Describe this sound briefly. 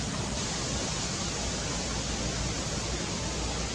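Steady, even rushing noise of outdoor background, with no distinct calls or knocks.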